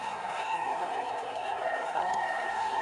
The Riverfront, BFI Southbank, London, United Kingdom - Extinction Rebellion easter 2019: Crowd reacts to arrests
Every now and again police squads about 10 strong move in to make arrests of those sitting down blocking the bridge. Individual demonstrators are read their rights and if they refuse to move carried off by their arms and legs. There is no big confrontation. It is as non-violent as can be given the circumstances. The crowd chants throughout the process. Each person is cheered and clapped as they are arrested and taken to the nearby police vans. I can only watch in admiration at their commitment and determination.